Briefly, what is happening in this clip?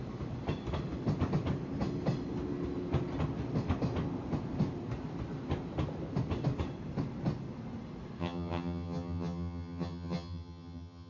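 JR 115-series electric train rolling slowly past on jointed track, its wheels clicking over rail joints and points, with a low hum that comes and goes.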